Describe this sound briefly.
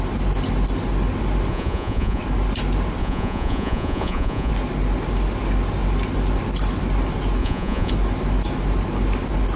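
Fingers picking apart a curry-coated fish on a steel plate, with close-up eating sounds: soft wet squishes and scattered sharp clicks.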